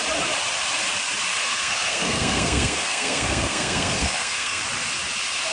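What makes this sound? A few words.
waterfall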